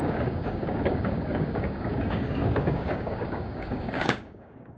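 A mob of sheep moving up a wooden loading race, their hooves clattering and knocking on the boards in a dense, continuous patter. A sharper knock comes about four seconds in, and then the clatter drops away to a brief lull.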